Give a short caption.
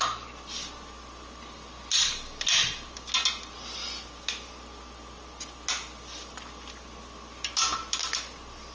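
Ratchet and socket clicking and clinking as bolts on an aluminium engine bedplate are tightened with a torque wrench, in short irregular clusters of sharp clicks.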